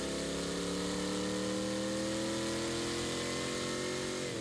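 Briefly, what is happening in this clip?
RAM 1500's 5.7L HEMI V8 through a Borla S-Type cat-back exhaust, accelerating hard. The exhaust note cuts in abruptly, climbs steadily in pitch.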